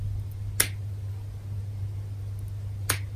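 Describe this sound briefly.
Small cat nail clippers snipping through a cat's claws.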